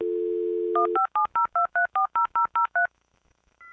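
A dial-up modem taking the phone line: a steady dial tone for about a second, then eleven quick touch-tone beeps dialing the number, the first stage of connecting to the internet by dial-up. A short two-tone beep sounds near the end.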